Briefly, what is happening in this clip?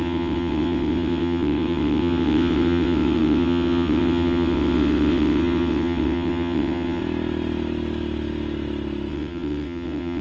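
ATV engine running under load on a dirt track, its pitch dropping and rising as the throttle is eased off and opened again.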